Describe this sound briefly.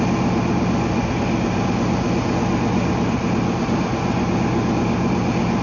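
XPT diesel power car idling while the train stands at the platform, a steady engine drone. Its pitch and balance change abruptly a few times.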